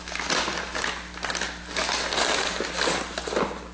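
Plastic shopping bag crinkling and rustling in irregular crackles as a box is pulled out of it, dying down near the end.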